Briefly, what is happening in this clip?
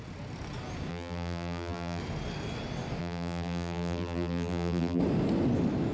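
Street traffic noise.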